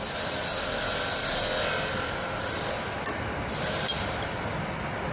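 Metal rubbing and scraping as a part of a chain link fence machine is dragged outward by hand, in stretches of hiss, with two sharp metallic clicks a little under a second apart near the middle.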